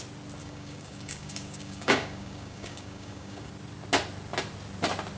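A few short, sharp taps of plastic toys knocking against a metal baking tray: one about two seconds in, then four close together near the end, over a faint steady hum.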